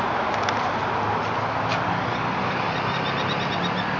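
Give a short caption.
Steady outdoor background noise over a low, even mechanical hum.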